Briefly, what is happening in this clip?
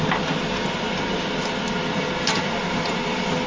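Steady machine hum.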